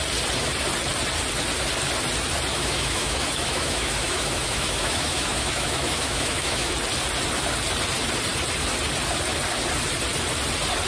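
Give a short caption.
Heavy rain falling steadily on the roof of a covered porch overhead, an even, unbroken wash of noise.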